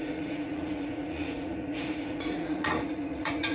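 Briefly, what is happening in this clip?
A steady electrical hum, one held low tone with a faint hiss under it.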